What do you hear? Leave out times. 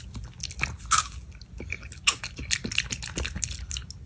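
Chewing of a crunchy snack close to the microphone: faint, irregular crunches, with louder bursts of crunching a few times.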